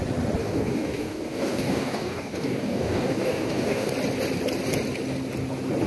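Sea wash and wind buffeting the microphone: a steady low rumble, with a faint steady hum underneath.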